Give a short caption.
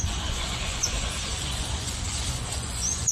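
Small songbirds chirping and calling in the trees: many short, high chirps scattered throughout, over a steady low rumble.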